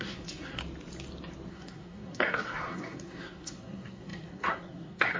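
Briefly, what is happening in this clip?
A ladle stirring a pot of lamb and vegetable stew, the broth sloshing and dripping, with a few sudden louder splashes.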